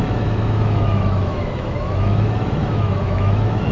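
Cummins ISMe 10.8-litre inline-six diesel of a double-deck bus idling with a steady low hum, heard from inside the bus. Over it, a higher wailing tone rises and falls in pitch every second or two.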